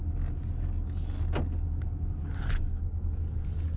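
Steady low road rumble inside a moving car's cabin, with a sharp click about one and a half seconds in and a brief rustle a little later.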